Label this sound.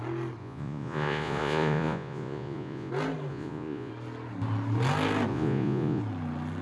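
monster truck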